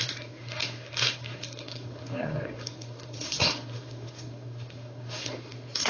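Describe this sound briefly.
Plastic cheese packet being handled and cut open: a few light clicks and rustles.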